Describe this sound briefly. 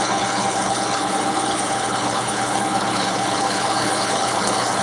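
Milling machine running steadily.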